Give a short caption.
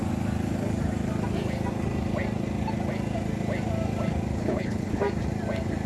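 Steady low engine drone of street traffic with a fast, even pulse, and faint scattered voices in the background.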